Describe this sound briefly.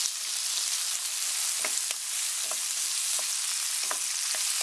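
Sweet corn kernels sizzling in melted butter in a frying pan: a steady frying hiss with scattered sharp clicks.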